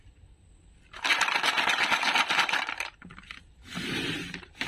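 Plastic toy fruit and vegetable pieces rattling and clattering in a plastic tray as it is jostled: a dense run of rapid clicks for about two seconds, then a shorter clatter and a single sharp click.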